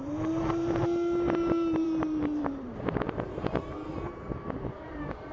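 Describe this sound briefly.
Fireworks slowed down and played backwards: a dense run of drawn-out crackles and bangs.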